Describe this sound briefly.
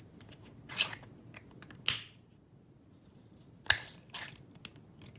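Sharp plastic clicks and scrapes from a 3D-printed espresso WDT needle tool being handled.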